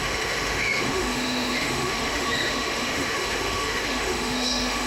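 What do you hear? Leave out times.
Creality Ender 3 3D printer printing: its cooling fans run with a steady hum and tone, while the stepper motors whir in short changing runs as the print head moves.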